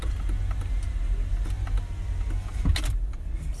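Low, steady road rumble inside a moving car's cabin, with scattered small clicks and a sharper knock about three seconds in.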